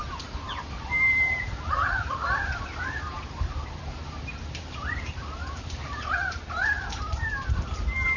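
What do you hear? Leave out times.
Australian magpies carolling: bursts of quick, warbling, fluting notes that rise and fall, with short pauses between phrases and now and then a single higher slurred whistle.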